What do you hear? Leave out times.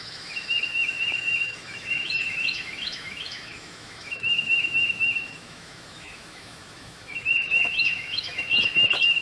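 Small songbirds calling over and over.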